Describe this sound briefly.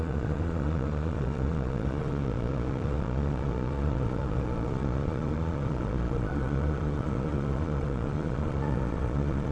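Cabin noise inside a jet airliner in flight: the engines and the rushing air make a steady, low drone that stays even throughout.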